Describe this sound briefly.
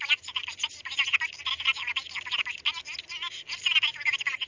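Tinny, high-pitched talking with no clear words.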